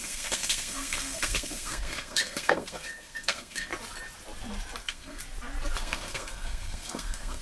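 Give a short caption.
Food sizzling in a wok over a wood fire, with a wooden spatula stirring, scraping and knocking against the pan in frequent sharp clicks.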